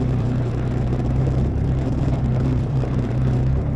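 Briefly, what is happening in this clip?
BigHorn 550 side-by-side UTV's engine running steadily under load, a constant low drone as it climbs a steep, rocky hill trail.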